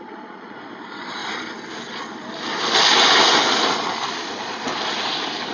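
Skis carving on packed snow as a slalom skier turns past close by: a hissing scrape that builds, is loudest about two and a half seconds in, then fades as the skier moves away.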